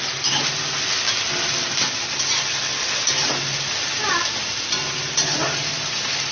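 Chopped chillies, tomatoes and onions sizzling in hot oil in a black kadai as a slotted steel spatula stirs them, with an irregular scrape or clink of metal on the pan every second or two.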